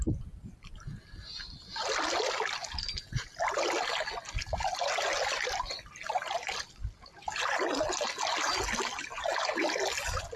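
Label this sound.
water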